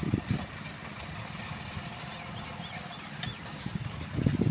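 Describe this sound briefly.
JCB 3DX backhoe loader's diesel engine running steadily at a distance while the machine drives and scrapes soil with its front bucket.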